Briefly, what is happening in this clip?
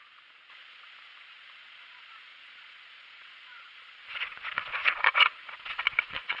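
Handling noise on a small action camera's microphone.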